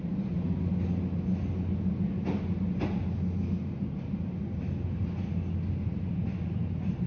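Diesel railcar's engine running with a steady low drone, with two faint clicks about two and a half and three seconds in.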